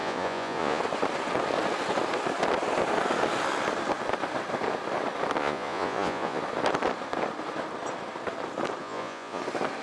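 Loud, crackling rush of wind and road noise from a moving motorcycle, picked up by a camera mounted on the bike, with irregular pops and crackles all through.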